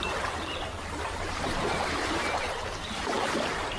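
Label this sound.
water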